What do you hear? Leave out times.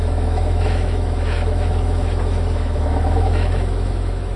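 Diesel engine of a JCB 3DX backhoe loader running steadily under load as the backhoe digs and loads soil.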